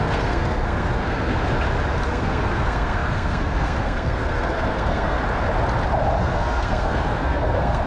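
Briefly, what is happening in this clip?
Steady wind rumble on the microphone of a camera riding on a moving bicycle, mixed with city traffic and road noise.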